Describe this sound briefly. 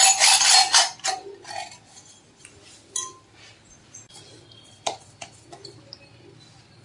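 Stainless-steel murukku press being handled: a quick run of metal clicks and clinks as its parts are fitted together.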